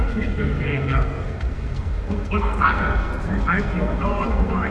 Tiergarten, Berlin, Deutschland - distant sounds from anti TTIP demonstration
distant sounds from the big anti TTIP demonstration, 200000+ people on the streets. heard from a distant place within Tiergarten park.
(Sony PCM D50, Primo EM172)